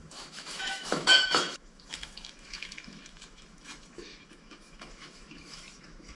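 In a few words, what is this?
sheet pan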